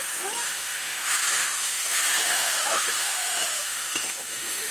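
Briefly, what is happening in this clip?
Water sizzling and hissing into steam in a hot metal kadai of fried spiced vegetables, while a metal spatula stirs and ticks against the pan.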